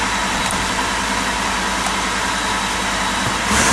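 Supercharged Ford F-150 engine idling steadily, heard from inside the cab. Near the end it is revved and gets suddenly louder.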